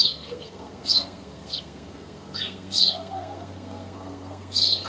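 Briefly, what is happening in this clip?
House sparrows chirping.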